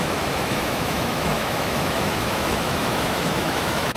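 Mountain stream rushing steadily, an even wash of running water, with a momentary break about four seconds in.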